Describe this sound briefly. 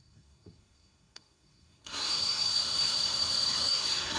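Power drill with a 1-inch bit boring holes through a plastic kayak deck, the motor whining steadily under load.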